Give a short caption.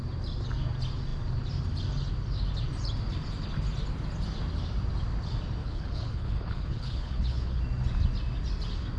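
Footsteps of a person walking on a concrete courtyard, short taps repeating through the whole stretch, over a steady high-pitched whine and a low rumble.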